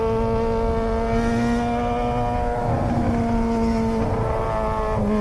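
Yamaha XJ6's inline-four engine through a straight 3-inch stainless Atalla exhaust, running at steady revs on the road. Its pitch creeps up slightly, then dips a little about five seconds in.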